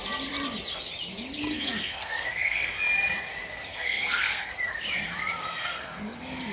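Common starlings calling: a fledgling's raspy, buzzy begging calls, mixed with short whistled and chirping notes. A pigeon coos low in the background a few times at the start and again near the end.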